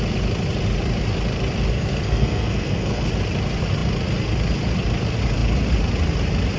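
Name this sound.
car engine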